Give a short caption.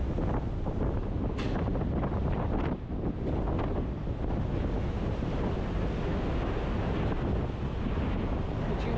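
Strong wind buffeting the microphone on an open ship's deck, with the rush of churning sea water below.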